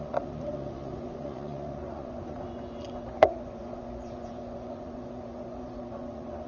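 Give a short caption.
Steady low hum throughout, with a few sharp clicks and knocks from eating at the table.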